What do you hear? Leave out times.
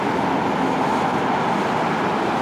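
Twin Pratt & Whitney Canada PW545 turbofans of a Cessna Citation XLS+ business jet at takeoff power, starting faint and distant on the takeoff roll and growing louder as the jet lifts off and climbs past. A high engine whine falls steadily in pitch as it goes by.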